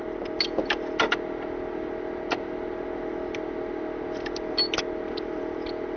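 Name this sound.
power tool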